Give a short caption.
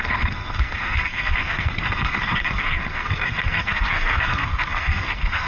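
Mountain bike ridden fast along a dirt trail: tyres on dirt and the bike rattling over bumps, with wind buffeting the rider-mounted camera's microphone.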